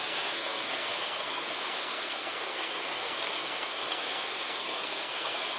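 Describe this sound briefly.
A steady, even rushing noise with no pitch or rhythm, holding level throughout.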